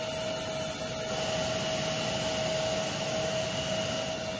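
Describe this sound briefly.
Embraer E175 regional jet running at idle close by: a steady high whine over a low rumble.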